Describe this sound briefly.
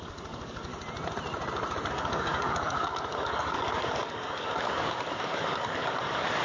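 7¼-inch gauge miniature train, a model Britannia-class locomotive pulling carriages, running past on its track: a rumble with clicking wheels on the rails, growing louder as it comes close and passes.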